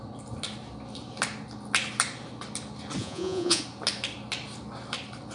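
Irregular sharp clicks and crackles of plastic toothbrush packaging being handled and pulled apart, about a dozen snaps spread unevenly through.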